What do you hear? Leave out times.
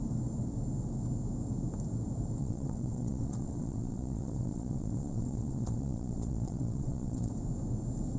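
Steady low rumble of a jet airliner's cabin in descent: engine and airflow noise heard from a window seat, with a thin high whine above it.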